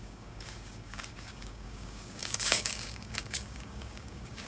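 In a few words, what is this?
paper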